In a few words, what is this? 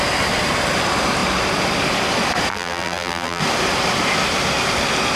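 background noise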